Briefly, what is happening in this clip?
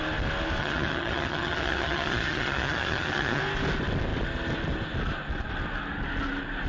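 Race truck's V8 engine heard from inside the cockpit at race pace.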